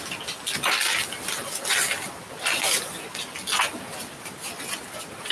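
Hands rummaging through fly-tying materials: a series of quiet, short rustles and clicks, roughly one a second.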